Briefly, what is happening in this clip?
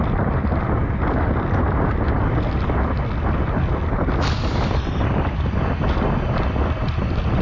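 Wind buffeting an action camera's microphone on a racing bicycle at speed, a steady heavy rumble.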